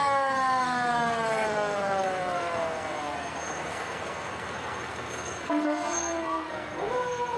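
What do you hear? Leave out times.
Fire truck siren: it rises sharply.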